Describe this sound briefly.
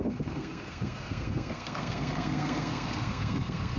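A HIAB crane lorry's engine running steadily to power the hydraulic crane, as a low rumble buffeted by wind on the microphone.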